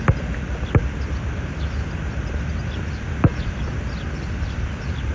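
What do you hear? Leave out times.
A basketball bouncing on an outdoor asphalt court.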